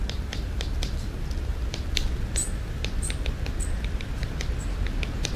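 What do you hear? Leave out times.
Small birds such as great tits feeding among dry fallen leaves.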